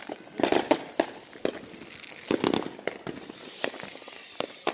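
Neighbourhood fireworks going off: a string of sharp bangs and crackles in clusters. Past the middle comes a high whistle that slowly falls in pitch for about a second and a half.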